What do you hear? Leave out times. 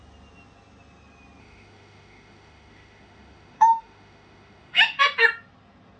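African grey parrot giving short calls.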